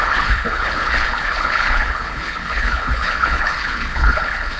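Water in a cave pool sloshing and lapping as someone wades through it.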